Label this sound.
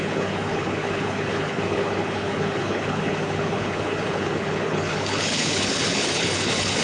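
sewing machine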